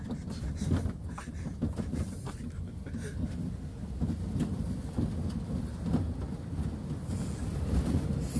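Pickup truck driving along a bumpy dirt track, heard from its open bed: a steady low rumble of engine and tyres with irregular knocks and rattles from the body and bed as it jolts over the ruts.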